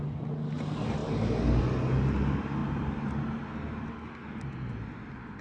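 A motor vehicle passing on the street: engine hum and tyre noise swell to a peak about one and a half seconds in, then fade away.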